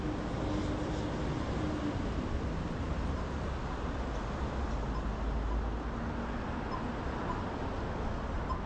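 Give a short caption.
Steady city road traffic.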